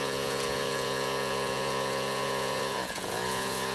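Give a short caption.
Small motorbike engine running.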